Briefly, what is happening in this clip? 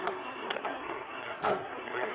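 Steady hiss and crackle with many scattered clicks and pops, the noise of a police cruiser's dashcam audio feed.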